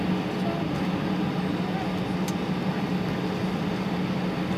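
Steady cabin noise of an Airbus A319 taxiing, its jet engines running at low taxi power, with an even low hum under the rush of air and engine noise.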